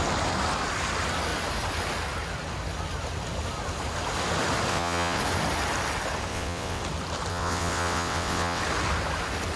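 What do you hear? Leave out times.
Small waves breaking and washing on a shore.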